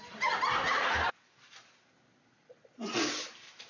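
A woman laughing in two short bursts, the first lasting about a second near the start and the second, shorter one near the end.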